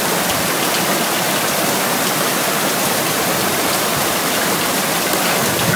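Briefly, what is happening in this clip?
Heavy rain falling steadily: an even hiss with a few faint taps of drops.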